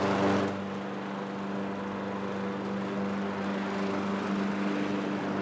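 Petrol walk-behind lawn mower engine running steadily, a little quieter from about half a second in.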